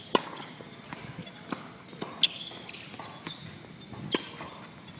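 Tennis ball being struck by rackets and bouncing on a hard court during a rally: three sharp pops roughly two seconds apart, with lighter bounces between.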